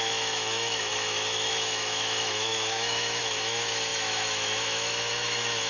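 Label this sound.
chainsaw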